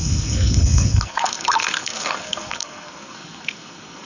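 Water splashing and trickling in a quick run of splashes between about one and a half and three seconds in, after a low rumble that cuts off abruptly.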